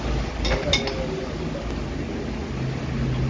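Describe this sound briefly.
Low mechanical rumble like a running motor.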